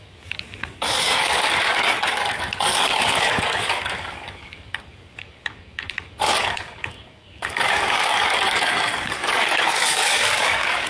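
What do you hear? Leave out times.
Small plastic RC stunt car driving and tumbling over pavement: its hard plastic wheels and body clattering and scraping.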